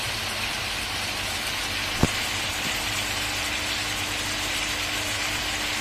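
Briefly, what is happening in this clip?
Chicken sizzling as it fries in a sac pan, a steady even sizzle, with two sharp clicks along the way.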